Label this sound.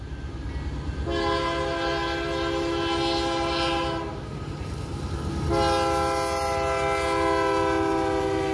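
train horn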